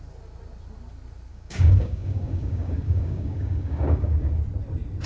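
Seibu 2000 series train's underfloor line breaker clunking shut about one and a half seconds in. A low rumble of the train under power follows, and a second sharp clunk comes near the end as the breaker opens again.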